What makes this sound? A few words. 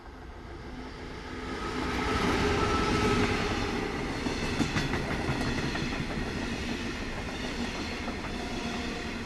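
freight train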